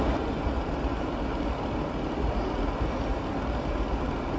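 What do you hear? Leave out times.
Steady low rumbling background noise with a couple of faint clinks.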